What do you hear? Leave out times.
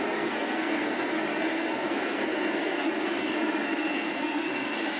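Steady rumble of a diesel train engine running.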